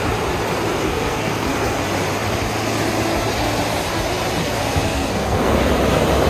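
Steady rushing of small waves washing up on a sandy beach, with wind rumbling on the microphone; it grows a little louder about five and a half seconds in.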